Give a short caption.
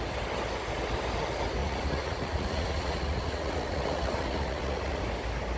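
Sea water rushing and churning in the narrow gap between two ships' hulls moored side by side, over a steady low rumble and wind buffeting the microphone.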